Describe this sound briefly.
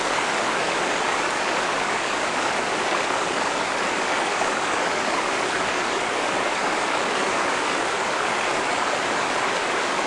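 Steady rush of stream water flowing over rocks, an even unbroken noise.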